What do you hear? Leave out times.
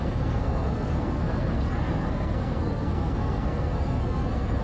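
Container freight train passing close by on the adjacent track: a steady, loud rumble of wagons and wheels on rail, heard from inside a passenger carriage.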